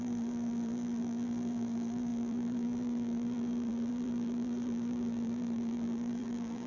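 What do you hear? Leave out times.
Cummins KTA50-G8 16-cylinder diesel generator engine running steadily, a loud drone with a few steady tones.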